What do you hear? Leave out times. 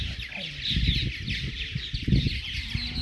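A colony of purple martins calling, many birds chattering at once.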